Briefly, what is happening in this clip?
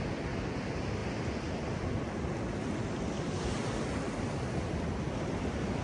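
Ocean surf.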